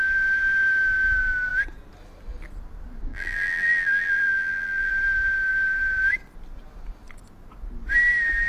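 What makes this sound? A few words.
whistling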